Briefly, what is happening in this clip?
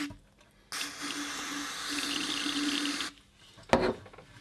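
Cleaning the grimy fuel tank and carburettor body of a Briggs & Stratton push-to-prime carb. First come a few short bursts of steady hiss.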